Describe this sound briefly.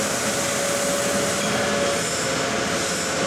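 CNC router spindle and bit routing grooves into a fibreboard panel: a steady, loud hiss of the high-speed spindle and cutting.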